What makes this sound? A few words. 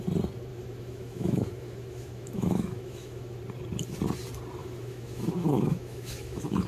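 cat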